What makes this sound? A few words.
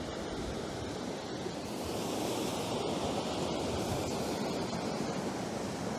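stream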